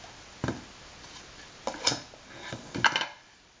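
Kitchen handling noises: a few sharp clinks and knocks of a spoon and a plastic tub of egg-white powder as the powder is spooned into a blender jug and the tub is set down on the table. The loudest knocks come around two and three seconds in.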